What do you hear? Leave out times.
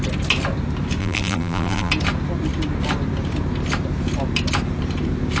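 Light metallic clinks and taps of tools and a hoist chain on a narrowboat engine in its engine bay.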